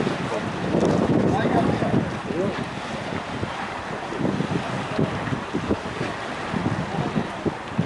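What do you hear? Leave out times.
Wind buffeting the microphone over low, indistinct talk from a group of people standing close together.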